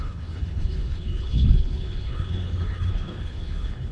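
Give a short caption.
Outdoor park ambience.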